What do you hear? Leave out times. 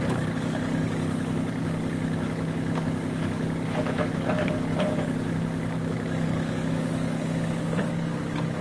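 Yuchai YC15-7 mini excavator's diesel engine running steadily while the arm and bucket dig, with a few sharp clanks from the bucket and linkage.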